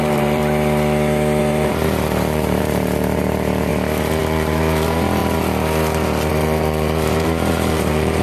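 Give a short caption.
Tanaka brush cutter's small petrol engine catching on the pull start and running loud and steady close by, its pitch dipping and rising a few times as the throttle is worked.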